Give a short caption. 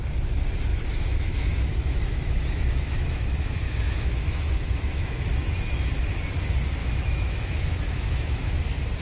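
Norfolk Southern freight train's autorack cars rolling past at close range.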